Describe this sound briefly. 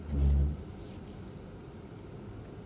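An off-road 4x4's engine and drivetrain heard from inside the cab while it drives a rough dirt trail.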